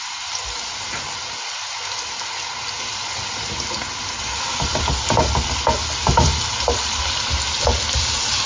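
Chopped onions sizzling steadily in hot oil in a metal wok, at the start of frying them to light brown. About halfway through, a wooden spoon starts stirring them, with sharp knocks and scrapes against the pan.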